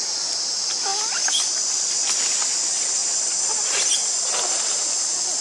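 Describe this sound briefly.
Steady high-pitched droning of an insect chorus, with a few faint clicks and short chirps over it.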